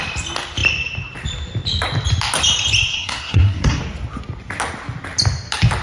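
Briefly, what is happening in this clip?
Table tennis balls clicking against bats and tables in a large hall.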